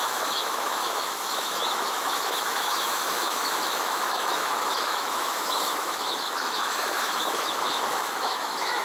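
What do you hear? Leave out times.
Ducks calling: many short, high calls repeated throughout, over a steady background wash.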